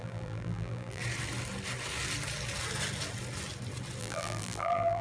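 A plastic-bag-covered hand squishing and scooping minced shrimp paste in a bowl, giving crinkling plastic and wet squelching from about a second in. A brief high whine comes near the end.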